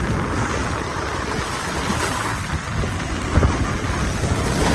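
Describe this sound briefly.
Wind buffeting the microphone at riding speed, over the hiss and scrape of snowboard edges on groomed snow.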